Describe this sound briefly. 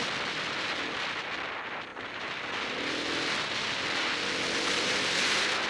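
Enduro motorcycle engine revving up and down as the bike rides a trail.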